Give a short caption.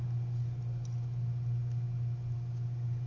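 Steady low hum.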